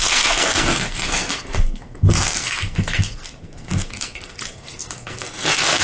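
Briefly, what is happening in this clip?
Foil trading-card pack wrappers of 2020 Panini Select soccer packs crinkling and tearing as the packs are ripped open.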